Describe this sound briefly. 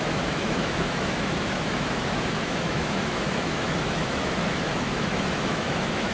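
Steady rushing of a waterfall, an even hiss of falling water with no change throughout.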